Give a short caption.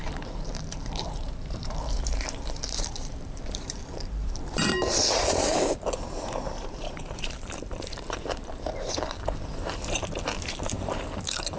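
Close-miked eating of buffalo meat curry and rice by hand.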